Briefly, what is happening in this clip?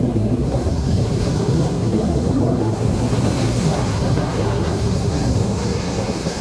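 Black Sea surf breaking and washing up a sandy shore, with wind blowing across the microphone.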